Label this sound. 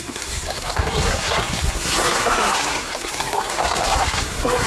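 water splashing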